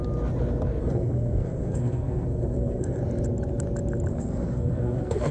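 Steady low rumble, with light clicks and rattles as a caught bass is handled and unhooked, then a splash near the end as the fish is dropped back into the water.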